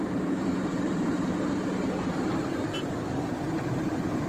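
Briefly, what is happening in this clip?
Farm tractor diesel engines running steadily, in three short clips that each cut off suddenly; the engine is a little louder in the last clip.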